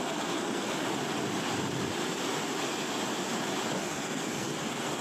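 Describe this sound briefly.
River rapids rushing steadily, heard close up from a boat running through whitewater.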